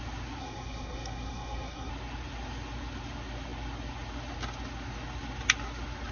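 Steady low hum in the background, with a sharp click about five and a half seconds in and a short clatter of clicks near the end as small plastic action-figure parts are handled.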